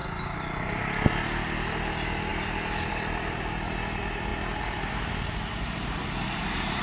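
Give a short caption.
Traffic on a mountain hairpin road: motorcycle and small truck engines passing.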